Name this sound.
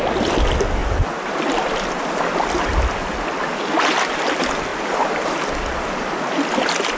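stream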